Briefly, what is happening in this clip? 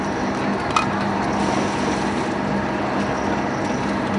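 Tea seed oil press running: a steady mechanical drone with a constant low hum, and three sharp clicks spread through it.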